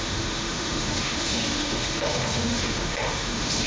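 Kitchen tap running into a stainless-steel sink while hands are washed under it, with a couple of light knocks about two and three seconds in.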